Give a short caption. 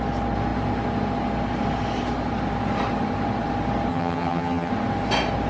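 Scattered light taps of a long sashimi knife touching a wooden cutting board as fish is sliced, over a steady background hum.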